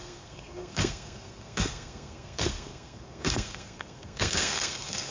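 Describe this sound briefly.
Hatchet chopping into a fallen log.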